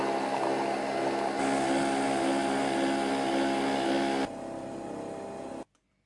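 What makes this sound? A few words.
coffee machine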